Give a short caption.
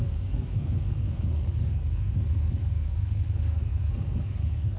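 VIA Rail passenger car rolling along the track, heard from inside the car as a steady low rumble. A faint high whine rises and falls above it now and then.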